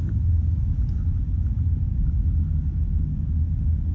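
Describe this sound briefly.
Steady low engine rumble, like a motor vehicle idling, holding an even hum throughout.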